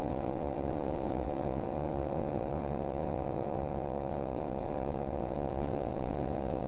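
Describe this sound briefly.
SSR 125cc pit bike's single-cylinder four-stroke engine running under way at a steady cruise.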